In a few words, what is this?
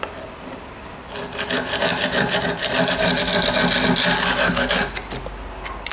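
rotary tool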